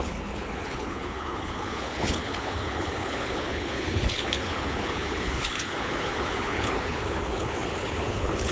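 Footsteps in sneakers scuffing over gritty stone and dirt, with a few sharp scrapes standing out, over a steady low outdoor rumble.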